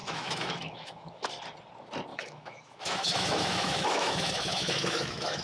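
Metal clattering and knocking as lawn equipment is unloaded from a pickup's trailer rack and ramp. About two and a half seconds in, a steady small-engine noise starts abruptly and runs on loudly.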